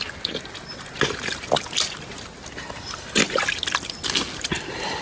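Hands digging and groping through thick wet mud in an eel burrow, giving soft squelches and a few sharp wet smacks spread through, the loudest just over a second in.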